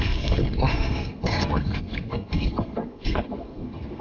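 A run of irregular knocks and taps against the hull of a plastic fishing kayak as things are handled on board.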